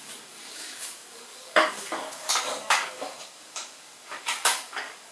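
A run of sharp clicks and knocks from hard objects being handled and set down, about seven in three seconds, starting a little under two seconds in.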